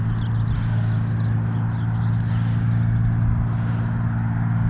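Footsteps walking on grass with light scattered clicks, over a steady low mechanical hum.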